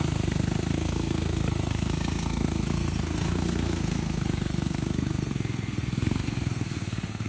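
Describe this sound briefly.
ATV (quad bike) engine running close by with a fast, even pulsing beat.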